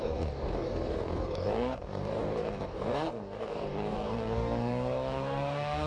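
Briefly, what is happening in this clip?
Supermoto motorcycle engine heard from a camera mounted on the bike, revving hard through the gears: the pitch climbs in each gear and drops at each shift, again and again.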